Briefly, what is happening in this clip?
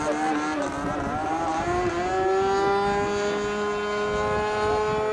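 Magnum 10cc engine of a radio-controlled model airplane running in flight, its propeller drone passing overhead.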